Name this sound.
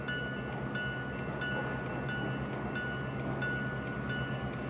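locomotive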